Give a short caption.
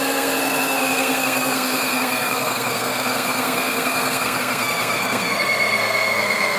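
CAT DX12 brushless cordless drill running at full trigger against a dyno's brake.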